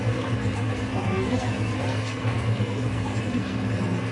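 A steady low hum, as from a running motor or fan, over an even background noise.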